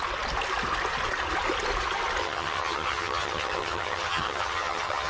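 Running water trickling and splashing steadily, growing a little louder near the end.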